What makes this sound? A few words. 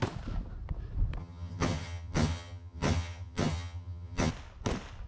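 pistol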